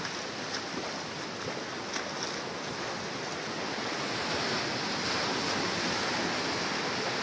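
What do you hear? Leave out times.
Ocean surf washing over rocks along the shore, a steady rush of breaking waves.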